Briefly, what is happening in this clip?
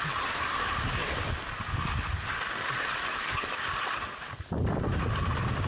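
Skis scraping over firm, rippled snow on a fast descent, with wind rumbling on the microphone.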